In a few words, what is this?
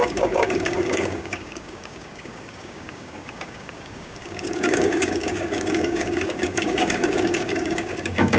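exercise wheel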